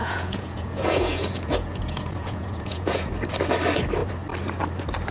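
Close-up eating sounds of raw marinated red shrimp being bitten and chewed, with a few short, sharp crunchy clicks scattered through, over a low steady hum.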